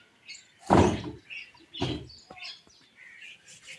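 A wooden frame is shifted on the bare ground: a scrape about half a second in, then a shorter knock about a second later. Faint bird chirps sound throughout.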